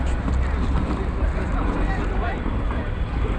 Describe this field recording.
Walking through the Park, Construction site noise, traffic sound, Binaural recording, Zoom H6+ Soundman OKM II